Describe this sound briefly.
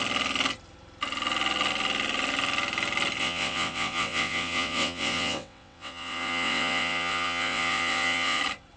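Carbide woodturning tool cutting the outside of a spinning, out-of-round wood blank on a lathe, rough turning it to round.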